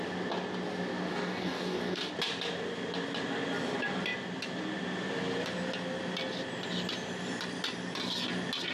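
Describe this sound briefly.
Metal wok spatula striking and scraping a steel wok during stir-frying.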